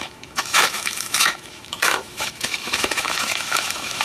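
A mailing envelope being opened by hand: irregular crinkling and ripping of the packaging, with a sharp rip about two seconds in.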